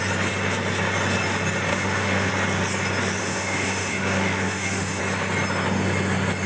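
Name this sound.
drilling rig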